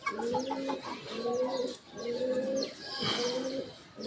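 Birds calling: a run of low, arched calls repeated about twice a second, with short high chirps over them.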